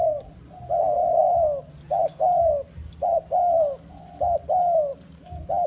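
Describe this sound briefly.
Spotted dove cooing, its notes coming in close pairs.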